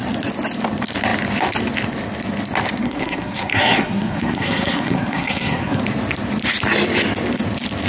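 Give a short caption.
Clear plastic shrink-wrap being torn and crinkled off a DVD case, a crackling rustle with many small clicks as the case is handled.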